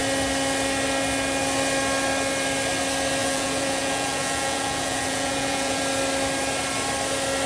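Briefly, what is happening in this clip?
Ground support equipment running steadily beside the airliner: the jet air starter unit and the ground air conditioning unit that feeds the cabin, a constant drone with several steady tones and no change in pitch.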